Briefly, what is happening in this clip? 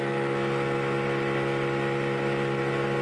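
Outboard motor of an inflatable boat running at a steady speed, a constant pitched hum over a rush of wind and water.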